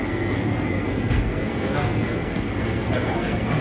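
Room ambience: a steady low hum with a faint, steady high-pitched whine, a few light clicks, and faint voices in the background.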